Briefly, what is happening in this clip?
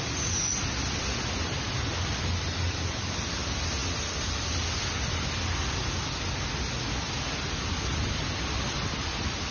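Heavy rain pouring down as a steady dense hiss, with the low rumble of cars and motorcycles driving through standing water on a flooded road.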